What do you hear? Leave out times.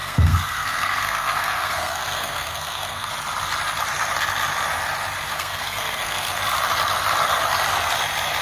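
Battery-powered plastic toy train running on plastic track.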